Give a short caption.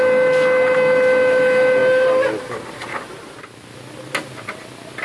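HP LaserJet 1320 laser scanner (polygon mirror) motor screaming.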